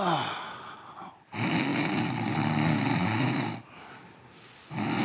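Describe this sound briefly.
A man snoring.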